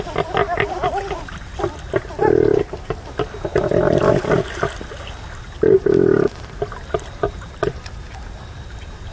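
Animal calls: three short, low calls among scattered clicks and taps.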